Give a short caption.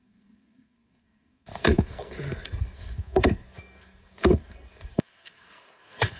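A hatchet chopping into a cow's head on a wooden stump, splitting the skull.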